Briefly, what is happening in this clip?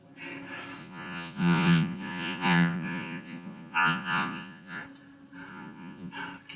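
A man's ragged gasps and panting breaths, irregular and effortful, over a faint steady low hum, played from a film through a TV's speakers.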